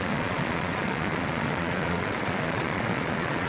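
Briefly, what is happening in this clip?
Heavy rain: a steady, even rush of noise with no let-up.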